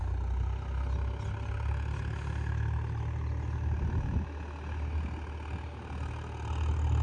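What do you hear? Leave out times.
Swaraj 744 FE tractor's diesel engine running steadily with a strong low rumble.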